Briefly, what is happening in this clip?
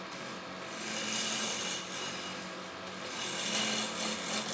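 Wood lathe running with a steady hum while a hand-held chisel cuts a spinning wooden spindle.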